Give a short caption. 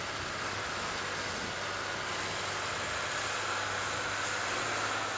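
Self-propelled boom sprayer's engine running as the machine drives across the field, a steady mechanical drone that grows gradually louder as it comes closer.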